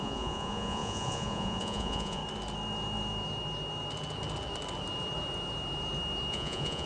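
Homemade sun tracker's motor and control circuit: a steady thin high whine over a low hum, broken by three short runs of quick buzzing pulses and clicks, each about two seconds apart, as the panel is driven round to follow the lamp.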